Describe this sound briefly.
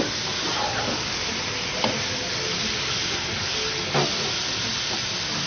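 Grated carrots sizzling in a pot as they are stirred with a wooden spatula: a steady hiss with a few knocks of the spatula against the pot.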